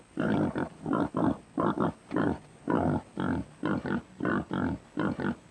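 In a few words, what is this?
pig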